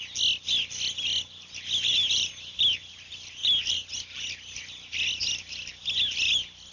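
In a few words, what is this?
songbird flock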